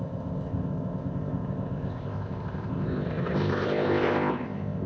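A motor vehicle passing on the road, its engine rising in pitch as it accelerates and nears, then dropping away sharply about four and a half seconds in, with another vehicle coming up just after.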